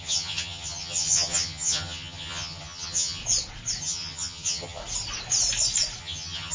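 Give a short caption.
A colony of small aviary songbirds chirping and twittering, with many quick, high, falling calls overlapping without pause. A steady low hum runs underneath.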